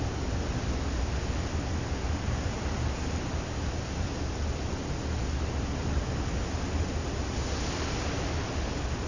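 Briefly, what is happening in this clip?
Steady loud rushing of wind and sea heard aboard a ferry under way, with a deep rumble underneath.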